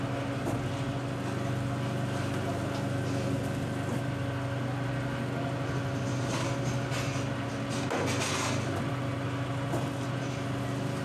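Automatic hydraulic paper plate making machine running: a steady motor hum, with several short metallic clanks as the press cycles. The loudest clanks come about seven and a half seconds in.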